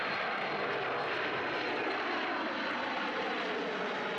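Kawasaki C-1 transport's twin Pratt & Whitney JT8D turbofans at high power as it climbs away just after takeoff. It is a loud, steady jet noise whose pitch sinks slightly in the second half as it passes.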